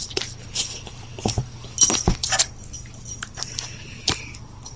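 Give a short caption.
Metal bangle bracelets clinking together and knocking against a handheld phone as the arm moves, in irregular clicks, taps and short metallic jingles.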